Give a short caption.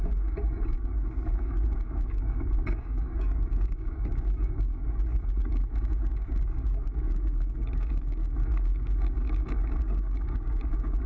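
Steady loud rumble and rattle of a dog scooter's wheels rolling over a gravel road, with a few sharp clicks.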